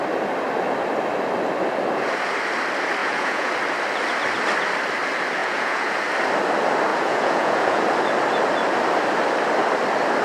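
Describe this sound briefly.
Shallow river current rushing steadily over riffles. Its level and tone shift a few times.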